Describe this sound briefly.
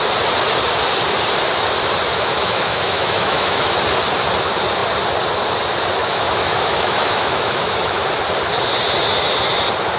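Small waves washing steadily onto a sandy beach, an even surf noise with no breaks.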